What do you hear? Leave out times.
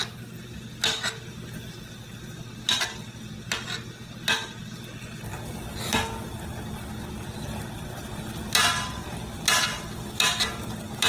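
Metal spoon stirring and mashing a thick eggplant-and-vegetable stew in a large aluminium pot, scraping through the mash and knocking against the pot's side, with a low steady hum underneath.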